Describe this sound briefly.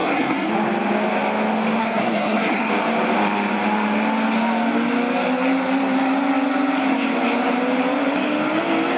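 Several GT race car engines accelerating out of corners, each pitch climbing through the gears and dropping at every upshift, with many cars overlapping as the pack goes by.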